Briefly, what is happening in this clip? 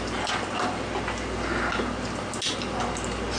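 Cooked mud crab shells being cracked and picked apart by hand.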